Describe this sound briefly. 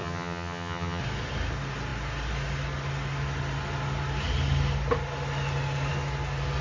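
Roomba 620 robot vacuum running: a steady hum of its motor and brushes with a few thin steady tones over it, and a few brief clicks.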